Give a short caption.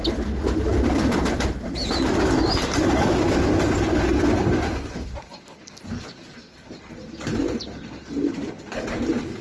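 Domestic pigeons cooing in a loft, the low calls coming in repeated bouts.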